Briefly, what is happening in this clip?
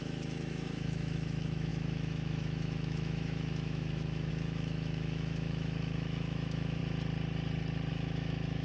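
Grillo walk-behind tractor's 9 hp petrol engine running steadily as its rotary tiller works the soil.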